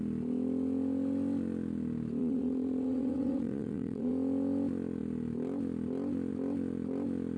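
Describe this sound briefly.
Yamaha NMAX 155 scooter's single-cylinder four-stroke engine revved hard through an aftermarket racing exhaust, a stainless muffler with a starfruit-type baffle and no dB killer.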